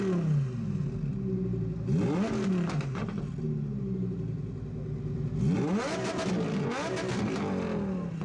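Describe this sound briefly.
A high-performance car engine idling and being revved in about six sharp blips. Each blip rises quickly in pitch and falls back to idle.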